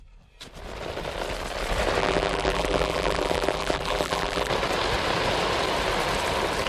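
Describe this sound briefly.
Gravel pouring down through a crawl-space vent into a plastic bucket.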